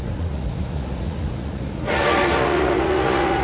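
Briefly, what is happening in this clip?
Train horn blasting up close, several tones sounding together.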